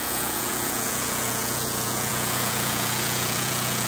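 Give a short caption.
Wood-Mizer LT28 portable band sawmill's engine running under load as the band blade saws a board off a log.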